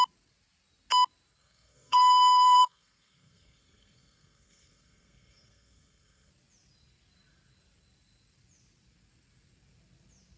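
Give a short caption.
Workout interval timer beeping.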